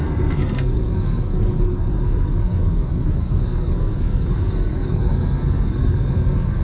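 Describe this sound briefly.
A car being driven in third gear, heard from inside the cabin: a steady low rumble of engine and road noise.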